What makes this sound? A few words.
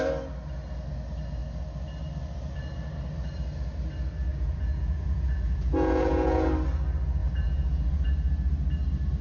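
freight train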